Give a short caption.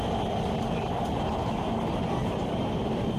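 Guangzhou Metro Line 14 train running, heard from inside the passenger car: a steady rumble of the car and wheels on the rails, with a faint steady high tone above it.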